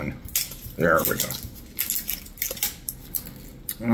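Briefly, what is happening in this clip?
A knife cutting and plastic shrink-wrap being picked and peeled off a hot sauce bottle's cap. Scattered sharp clicks and crackles.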